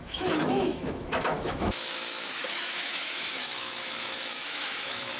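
Electric demolition hammer (motor pick) with a chisel bit running steadily against a stone wall, chipping out stone. It starts about two seconds in, after a few short knocks and bursts.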